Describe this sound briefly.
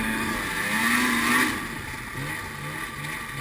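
Snowmobile engine revving up and easing off in about four surges.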